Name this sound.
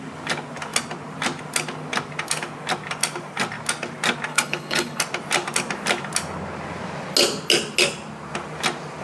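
coffee grinder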